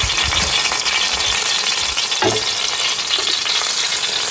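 A T-bone steak and its juices sizzling steadily on the hot grill grate of a Ninja Foodi, freshly cooked. A few low bumps come in the first second or so, and a single sharp knock about halfway through.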